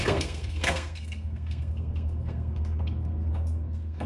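Metal clinks and rattles from a shop-crane engine hoist and its chain as it is worked against a car's front end, with a sharp clank about a second in. A steady low hum runs underneath and stops near the end.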